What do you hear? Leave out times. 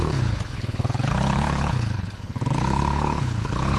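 Quad bike engine revving up and down again and again as the ATV is ridden in tight turns.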